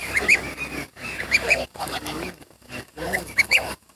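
Domestic geese calling softly: short, high, rising calls in quick clusters of two or three, with a few lower murmuring calls in between.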